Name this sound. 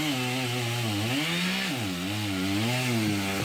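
chainsaw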